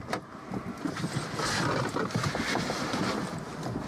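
Handling and movement noise inside a parked car: a sharp click right at the start and another a moment later, then a stretch of rustling and knocks.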